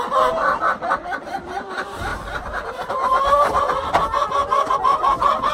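A flock of laying hens clucking, many short calls overlapping without a break.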